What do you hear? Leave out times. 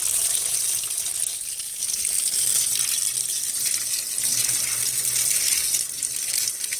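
2012 LG top-load washing machine filling on its Heavy Duty cycle: a steady rush of water pouring from the inlet onto a load of wet towels and socks in the tub. A low hum comes and goes underneath.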